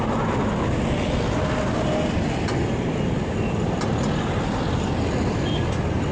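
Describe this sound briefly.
Busy city road traffic running steadily, with short car horn toots now and then and voices in the background.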